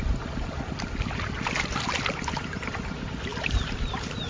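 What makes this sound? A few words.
water splashing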